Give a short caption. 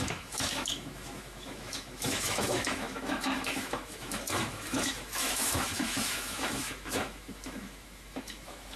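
Packing tape being slit with a utility knife and peeled off a cardboard box: irregular rips, scrapes and crinkles of tape and cardboard.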